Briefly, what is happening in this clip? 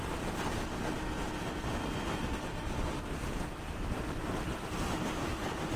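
Yamaha YZF-R6 sport bike's inline-four engine running at steady high revs under loud wind and road rush.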